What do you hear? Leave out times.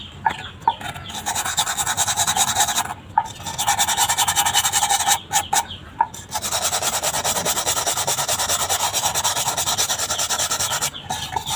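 Stiff brush scrubbing the rusty, foamy metal of an old alcohol stove's burner in quick rhythmic strokes, stopping briefly a few times.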